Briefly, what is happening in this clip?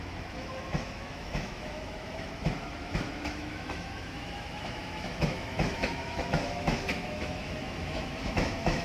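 A JR 383 series electric limited-express train pulls away from the platform, its motors whining in rising tones as it gathers speed.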